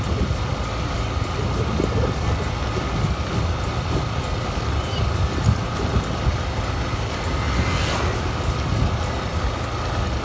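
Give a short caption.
Motorcycle ride heard from a helmet-mounted phone: steady engine and road rumble with wind buffeting the microphone.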